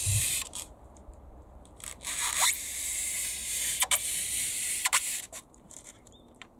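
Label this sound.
utility knife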